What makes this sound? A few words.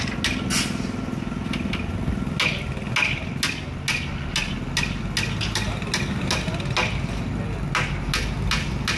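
dump truck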